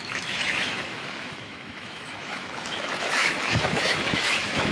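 Storm wind gusting against a tent, heard from inside, with the fabric buffeting; the gusts grow stronger about three seconds in.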